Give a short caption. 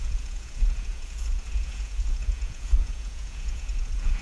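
Low rumble and knocking on a handlebar-mounted camera as a bicycle is pushed uphill through tall grass.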